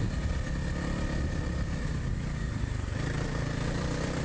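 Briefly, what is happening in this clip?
Dirt bike engine running continuously on a trail ride, its pitch rising and falling steadily with the throttle.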